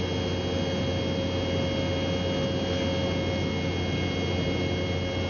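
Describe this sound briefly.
Cabin noise inside a Boeing 717 in flight: the steady drone of its rear-mounted Rolls-Royce BR715 turbofans and the rush of air, with a few steady whining tones on top.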